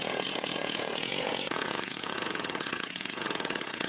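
Old small motorcycle's air-cooled single-cylinder engine running, a loud, steady, rapid stream of firing pulses, just after it started.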